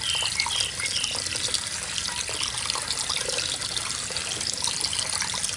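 Water from a garden hose's brass fitting running steadily into the plastic top reservoir of a GreenStalk vertical planter as it fills, a steady hiss and splash.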